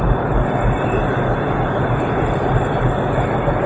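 Tugboat engine running steadily, a low drone with an even rushing noise over it.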